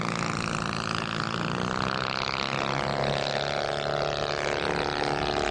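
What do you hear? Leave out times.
Large radio-controlled model P-51 Mustang racer's motor and propeller running steadily as it taxis on grass.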